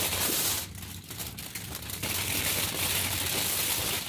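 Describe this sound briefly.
Cooking fire crackling under leaf-wrapped meat grilling on it, the outer water lily leaves scorching.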